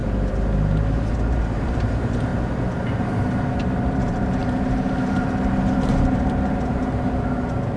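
Toyota 3L diesel engine of a Toyoace truck running steadily under way, heard from inside the cab as an even drone with road noise.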